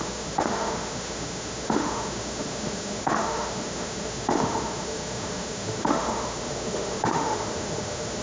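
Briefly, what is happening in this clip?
Tennis racquets striking the ball back and forth in a rally.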